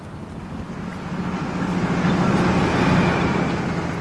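A large truck passing close by on a highway, its engine hum and tyre noise swelling to a peak about three seconds in, then easing off.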